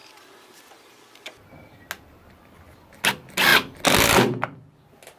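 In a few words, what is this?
table saw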